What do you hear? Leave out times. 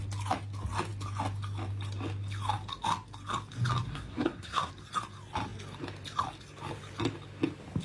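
Hard ice being bitten off a slab of joined ice cubes and chewed.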